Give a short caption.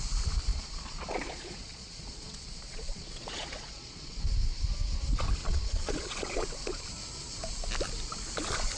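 Insects buzzing steadily and high-pitched.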